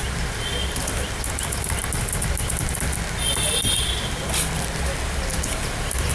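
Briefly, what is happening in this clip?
Light, rapid clicks of a computer keyboard and mouse as points are dropped along a traced road, over a steady low hum.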